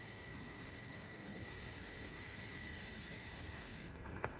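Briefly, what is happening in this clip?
A cicada singing.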